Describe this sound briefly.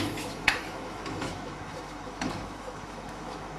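Stainless steel pots and a handheld metal strainer clattering.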